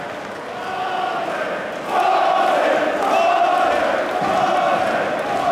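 Boxing arena crowd chanting and shouting, fading in and growing louder about two seconds in.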